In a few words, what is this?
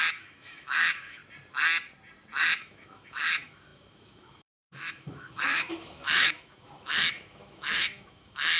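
duck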